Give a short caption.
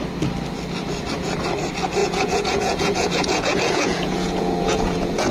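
Hacksaw blade cutting white PVC electrical conduit pipe by hand, in short fast back-and-forth strokes that come in two spells.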